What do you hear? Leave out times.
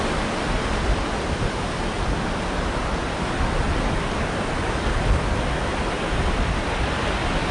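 Loud, steady roar of breaking surf mixed with wind on the microphone.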